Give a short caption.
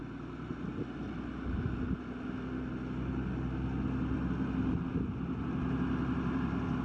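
White 6145 tractor's six-cylinder turbo diesel engine running, loud and steady.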